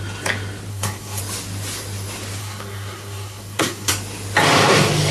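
Indesit IWDE126 washer dryer starting a cycle: a few light clicks and a sharp click about three and a half seconds in, then its drain pump starts near the end with a steady hum. There is no sound of the drum motor turning, because its carbon brushes are worn out.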